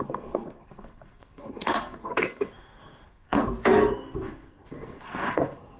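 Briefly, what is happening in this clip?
Steel ring spanners and screwdrivers clinking against a mower's steel blade and bolt while a very tight blade bolt is being broken loose.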